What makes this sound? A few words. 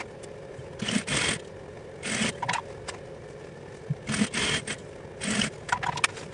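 fabric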